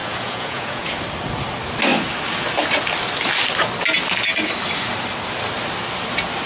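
Light clicks and taps of a tape measure being handled against a stopped table-saw blade and fence: one sharp tap about one and a half seconds in, then a quick run of small clicks around three and a half seconds in.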